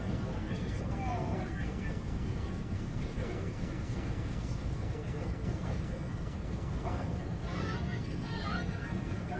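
MBTA Red Line subway car running at speed, heard from inside the car: a steady low rumble of wheels on the track.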